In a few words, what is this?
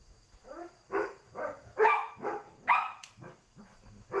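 dog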